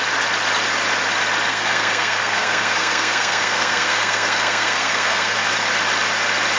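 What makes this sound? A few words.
tractor engine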